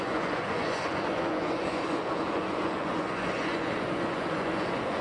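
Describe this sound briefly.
Steady jet aircraft engine noise on an airport apron.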